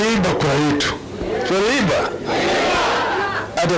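A man speaking loudly into a handheld microphone, amplified. In the middle a noisier crowd shout runs for about a second and a half before the speech resumes.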